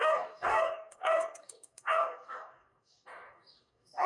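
A dog barking: a run of about five short barks, four close together, then a fainter one near the end.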